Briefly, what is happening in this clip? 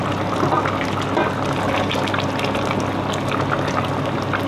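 Pot of basil pepper soup bubbling at a simmer while a wooden spatula stirs it, with scattered light knocks and scrapes of the spatula against the stainless steel pot.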